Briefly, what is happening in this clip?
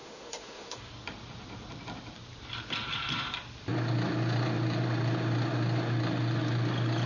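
Benchtop drill press running with a steady motor hum while the bit bores a hole in a wooden block.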